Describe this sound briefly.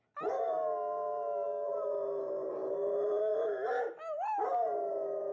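Dog howling for another dog.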